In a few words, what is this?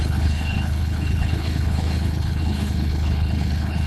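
road roller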